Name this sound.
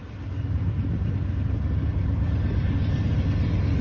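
locomotive horn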